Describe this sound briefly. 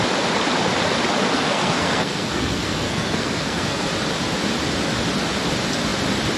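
Shallow rocky stream rushing over stones, a steady hiss of running water.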